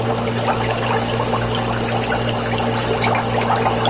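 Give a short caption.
Water splashing and dripping as wet clumps of green hair algae are pulled by hand out of a water-filled algae scrubber box, with a steady low hum underneath.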